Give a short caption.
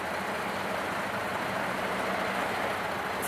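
Road traffic ambience: motor vehicles running and passing.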